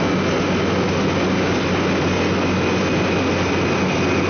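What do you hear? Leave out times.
Refrigeration condensing unit running: the Copeland compressor's steady hum under the rush of the condenser fan, with a faint, steady high whine.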